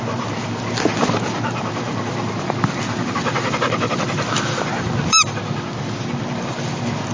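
Labradoodle panting close by, with one short, loud, high-pitched squeak about four and a half seconds in.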